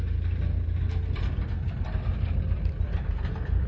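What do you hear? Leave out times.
Fishing reel being cranked to retrieve a lure, a rapid gear ticking, over a steady low rumble.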